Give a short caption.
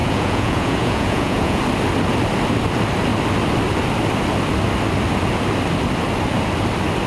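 Flexwing microlight trike in cruise flight: a steady rush of airflow and wind on the microphone, with the low, even drone of the pusher engine and propeller beneath it.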